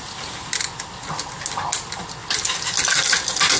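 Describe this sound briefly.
Irregular light clicks and metallic taps: a screwdriver working the terminal screws of an old wall light switch and knocking against its wires, with a dog chewing on something in the background.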